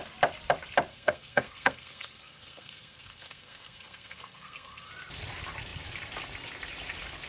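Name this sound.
frying, knife chopping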